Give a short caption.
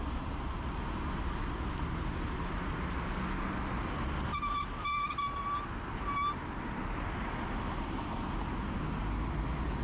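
Street traffic and wind noise heard from a moving bicycle.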